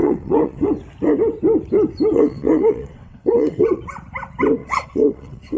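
Dog barking rapidly and repeatedly, about three barks a second, with a short break about three seconds in.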